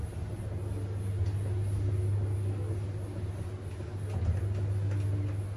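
Target Lifts passenger lift car travelling down one floor: a steady low hum of the lift in motion, with no chimes or door sounds.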